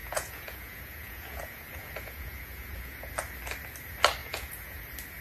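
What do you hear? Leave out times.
Irregular small metallic clicks and rattles of a chainsaw chain being handled and seated onto the guide bar and drive sprocket.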